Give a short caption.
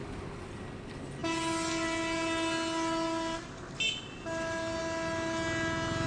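A vehicle horn sounds in blasts.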